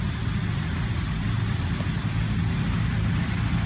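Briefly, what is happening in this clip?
A steady, low engine rumble, like a motor idling, that slowly grows a little louder.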